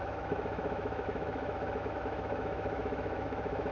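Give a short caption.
8mm cine projector running steadily: a constant mechanical whirr with a steady hum tone and a fast, even flutter from the film transport.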